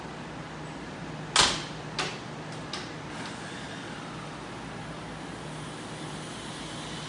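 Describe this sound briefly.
JR Kyushu 819 series DENCHA battery-electric train pulling out. A steady hum while it stands.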